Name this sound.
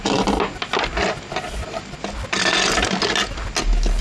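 plastic parts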